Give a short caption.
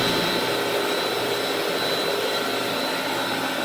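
Steady drone of 40 hp Tech Top electric motors on variable-frequency drives, driving Aurora centrifugal slide pumps at full speed, with a steady high whine over it. Water churns turbulently in the concrete surge pit around the pump suction pipes.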